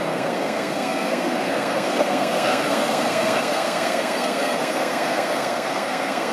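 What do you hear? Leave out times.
Ocean surf: a steady wash of breaking waves and whitewater, even throughout with no single crash standing out.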